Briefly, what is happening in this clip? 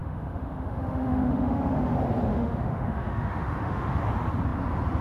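Road traffic noise.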